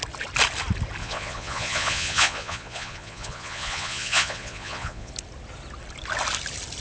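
Shallow river water splashing and sloshing as a fishing net is dipped and swished in it, with sharp splashes about half a second in, around two and a half and four and a half seconds in, and a longer slosh near the end.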